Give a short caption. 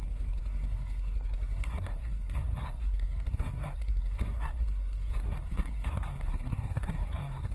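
ATV engine running as it drives through a muddy bog trail, heard from the machine itself as a loud, steady low rumble.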